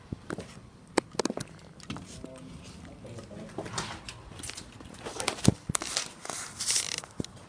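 Footsteps and handling noise from someone walking with a handheld camera: scattered clicks and knocks with bursts of rustling, busier and louder in the last few seconds.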